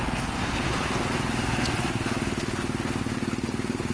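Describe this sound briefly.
Road traffic.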